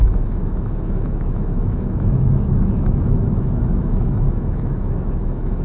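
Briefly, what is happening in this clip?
Car driving, heard from inside the cabin: a steady low rumble of engine and tyres on the road.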